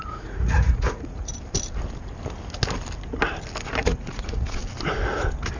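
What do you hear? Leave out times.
A tree climber moving on the trunk: irregular knocks, scuffs and clicks of gloved hands, boots and climbing gear against bark.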